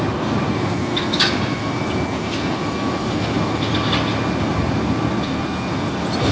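Heil Half/Pack Odyssey front-loader garbage truck running: a steady engine rumble with a faint steady whine over it, and a few short metallic clanks, one about one and a half seconds in and one near the end.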